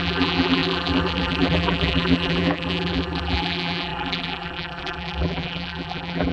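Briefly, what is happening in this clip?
New Holland 8870 tractor's six-cylinder diesel engine running steadily under load while pulling a seed drill.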